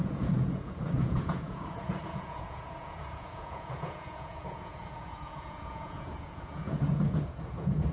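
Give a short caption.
Class 321 electric multiple unit running on the line, heard from inside the carriage.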